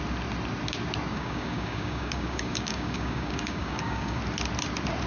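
Mayonnaise being squeezed from a soft plastic pouch onto the salad: scattered small crinkles and squelches, coming more often near the end, over a steady low hum.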